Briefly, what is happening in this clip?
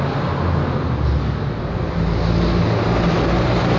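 A motor vehicle passing by.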